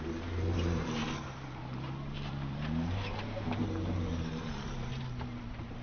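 Four-door Jeep Wrangler engine revving up and easing off repeatedly as it crawls over rocks. Scattered clicks and crunches from the tyres on the rock.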